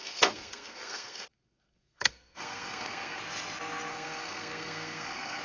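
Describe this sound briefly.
Excavator engine running with a steady hydraulic whine, heard in a string of short clips split by sudden cuts and brief silences.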